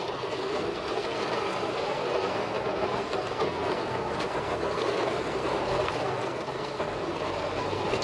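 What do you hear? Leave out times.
Heavy rain drumming on a car's roof and windshield, a dense steady hiss.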